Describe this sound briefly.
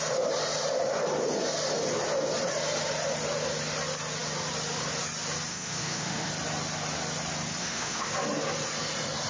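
Hot-water pressure washer spraying a truck's wheels and body: a steady hiss of high-pressure spray.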